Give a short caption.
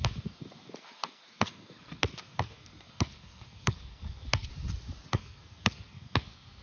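Basketball being dribbled hard on a concrete court.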